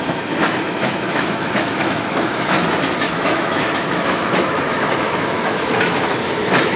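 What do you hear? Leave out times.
Railway coach wheels rolling slowly over jointed track and pointwork.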